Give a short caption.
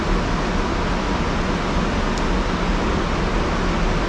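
Steady rushing noise, with a few faint crackles from a small wood fire.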